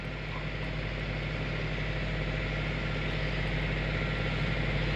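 A machine motor running steadily: a constant low hum under an even hiss, growing slightly louder.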